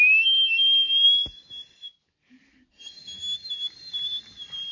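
Someone whistling a high tone that wavers slightly in pitch. It comes in two stretches with a short break about one and a half seconds in, and the second one slides down at its end.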